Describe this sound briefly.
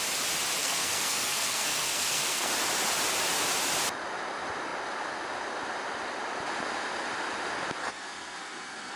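Waterfall rushing close by, a loud, dense, steady hiss of falling water.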